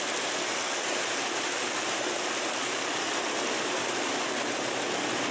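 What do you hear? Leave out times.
Avro Lancaster's Merlin V12 piston engines running on the ground, a loud steady drone of engines and spinning propellers.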